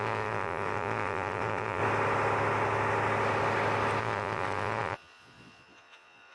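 A small car ferry's engine running steadily, heard on board, with a steady low hum under it. It stops suddenly about five seconds in, leaving quiet open air with a few faint sharp ticks.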